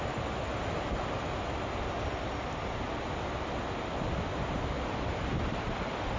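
Steady rushing noise of wind buffeting the microphone, with the low rumble of a Great Western Railway Class 43 HST power car approaching slowly underneath.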